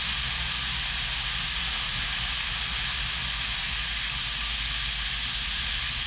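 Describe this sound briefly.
Single-engine propeller plane's piston engine running steadily at low power, mixed with a loud rush of airflow over an outside-mounted camera, through the final approach, touchdown and rollout on the runway.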